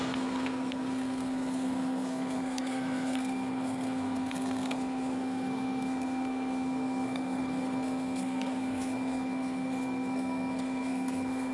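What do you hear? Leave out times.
Steady machine hum with one constant low tone and fainter higher tones, with scattered light clicks and taps over it.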